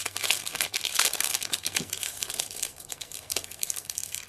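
Foil wrapper of a Yu-Gi-Oh booster pack crinkling as it is torn open, a dense crackle for the first three seconds, then lighter, sparser crinkles as the cards are pulled out and handled.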